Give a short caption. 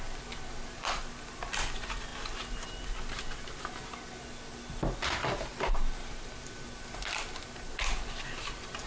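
Irregular clicks and taps from trading-card packs and cards being handled and opened by hand, with a few sharper knocks among lighter clicking.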